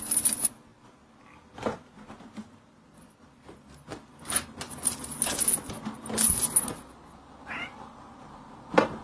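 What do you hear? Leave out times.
British Shorthair cats meowing now and then in short calls, some of them wavering in pitch. Between the calls come repeated brief bursts of high, bright jingling.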